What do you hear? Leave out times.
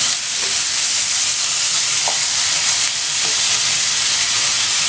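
Minced chicken and chopped onion sizzling steadily in a hot nonstick pan, frying dry without water, with a wooden spatula stirring and scraping through it now and then.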